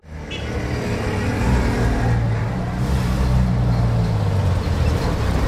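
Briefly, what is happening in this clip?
A car driving up close.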